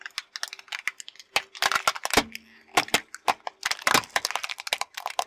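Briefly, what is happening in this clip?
A car tyre rolling over toys one after another in separate clips, with hard plastic cracking and snapping as a toy car is crushed and a squishy orbeez-filled toy is squashed.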